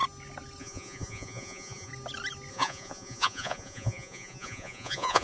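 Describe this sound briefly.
Electric hair clippers humming steadily, with short crackling bursts each time the blades pass through the hair, about half a dozen times.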